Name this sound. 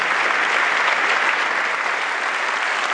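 applause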